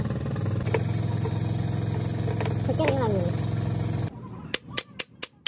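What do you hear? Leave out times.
A steady low mechanical hum with voices in the background.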